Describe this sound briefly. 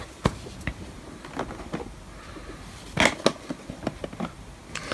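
Handling noise.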